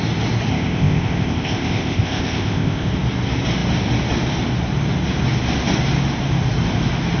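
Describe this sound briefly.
Passenger-style train carriages running along the track as the train pulls away: a steady rumble of wheels on rails over a low hum.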